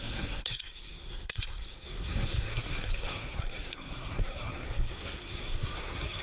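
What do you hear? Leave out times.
Wind buffeting a gun-mounted camera's microphone, giving a loud, steady rushing noise.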